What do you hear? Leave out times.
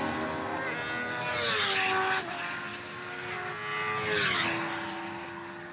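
Racing motorcycles at high revs passing one after another on a race track. The engine pitch of each drops as it goes by, in about seven passes.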